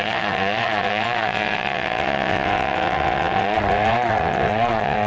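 Two-stroke chainsaw cutting lengthwise into a felled coconut log, running loud under load, its engine pitch swinging up and down in quick waves as the saw bogs and frees in the cut, steadier through the middle.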